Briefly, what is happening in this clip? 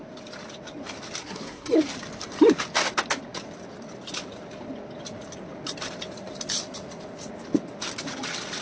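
Foil potato-chip bags crinkling and rustling as they are handled, with the crunch of chips being eaten: a run of irregular sharp crackles and clicks over a faint steady hum.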